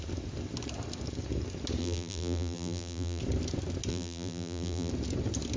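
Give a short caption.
Crackling fire sound: irregular sharp crackles and pops, a few much louder than the rest, over a steady low rumble.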